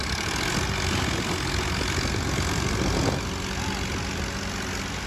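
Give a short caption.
Farm tractor's diesel engine running steadily under load while hauling a trolley piled with sugarcane.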